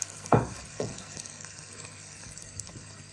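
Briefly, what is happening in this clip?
Sliced onion, garlic and tomato sizzling in hot oil in a frying pan, with a spatula scraping and tapping against the pan.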